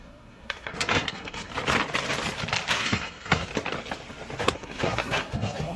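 Paper grocery bag and packaging rustling and crinkling irregularly as items are handled and unpacked, starting about a second in after a brief quieter moment.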